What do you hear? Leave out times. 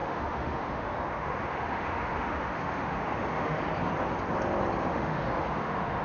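City street ambience.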